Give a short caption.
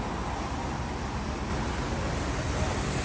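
Steady outdoor background noise, an even wash of distant sound with low rumble and hiss and no single clear source.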